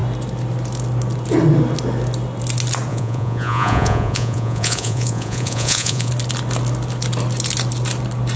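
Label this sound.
candy wrapper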